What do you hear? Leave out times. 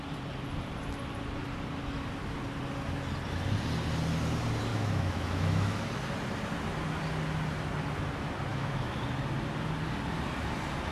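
Busy road traffic.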